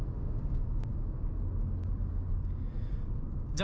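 Steady low rumble of road and engine noise inside a Maruti Suzuki Brezza's cabin while it cruises at highway speed.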